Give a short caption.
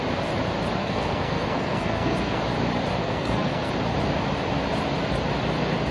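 Steady rushing of a flooded, muddy river pouring through rapids.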